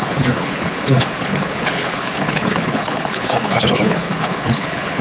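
Irregular light clicks and taps of small plastic parts being handled: wire connectors unplugged from a projector's circuit board and parts knocking against its plastic housing.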